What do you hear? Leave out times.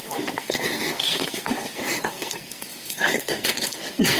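Close-miked eating of thick wet chalk paste: sticky, wet mouth and lip sounds with frequent sharp clicks and smacks.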